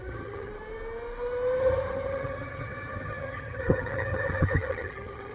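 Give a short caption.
Electric go-kart's motor whining, its pitch climbing as the kart accelerates and dropping away as it slows for corners, over and over. Loud low rumbles and knocks come and go over it.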